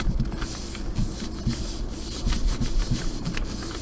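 Hands rubbing a sheet of paper down over a gel printing plate, a run of irregular papery rubbing strokes, to lift the leftover paint off the plate.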